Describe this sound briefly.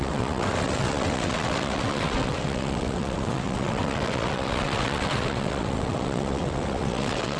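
Sea waves washing ashore, with wind rumbling on the microphone.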